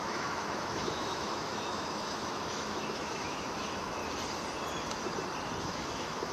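Steady outdoor background of insects chirring, with a few faint high chirps scattered through it and no distinct event.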